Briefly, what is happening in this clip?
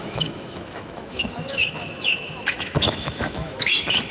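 Foil fencers' footwork and blades during a bout.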